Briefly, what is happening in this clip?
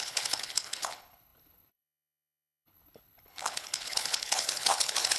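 Crinkling, rustling noise made of many fine crackles, in two bursts.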